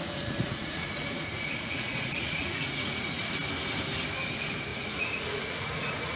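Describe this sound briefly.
Freight trains rolling through a station.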